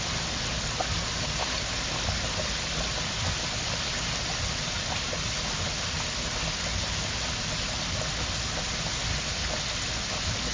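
Floured chicken pieces deep-frying in hot oil in an enameled cast-iron Dutch oven: a steady sizzle of bubbling oil.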